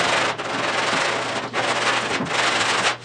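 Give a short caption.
Dura-Block hand sanding block with sandpaper being pushed back and forth over the steel body panel of a 1972 Triumph GT6, taking it down to bare metal. The long sanding strokes come in a run of several.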